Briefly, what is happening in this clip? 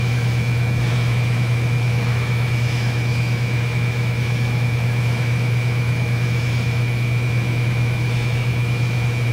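Steady low machine hum with a faint, thin, high whine over it, unchanging throughout.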